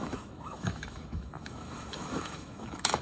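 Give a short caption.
Handling noise as the camera is moved out against a leather tote bag.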